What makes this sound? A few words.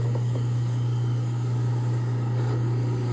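garbage disposal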